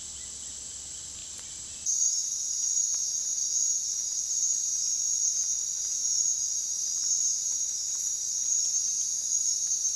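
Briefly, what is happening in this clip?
Rainforest insect chorus.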